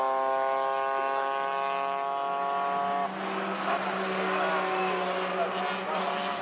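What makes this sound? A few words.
race car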